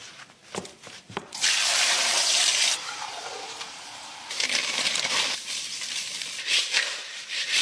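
Water splashing as hands swish sliced raw potatoes and ice cubes around a glass bowl of ice water, with a few sharp clicks about half a second in. Later come two shorter bursts of similar noise.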